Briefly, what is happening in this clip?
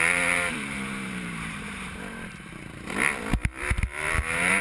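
Motocross dirt bike engine revving hard and backing off again and again as the rider accelerates, shifts and slows for turns around a dirt track. A few sharp knocks break in where the bike hits bumps.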